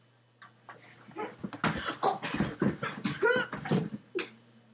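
Off-screen commotion: a quick run of knocks and thuds mixed with shouts and yelps, starting about half a second in, with a rising cry near the middle.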